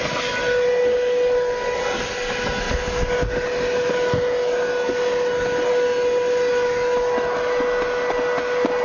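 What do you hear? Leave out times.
Comfyer 22.2 V cordless cyclonic vacuum running with its narrow crevice nozzle: a steady high motor whine over a rush of air as it sucks grit off a rubber floor mat.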